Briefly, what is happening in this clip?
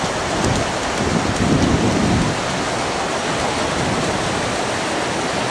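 Sea surf on a sandy beach: a steady rushing noise of waves breaking and washing in.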